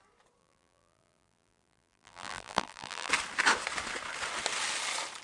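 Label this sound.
plastic pouch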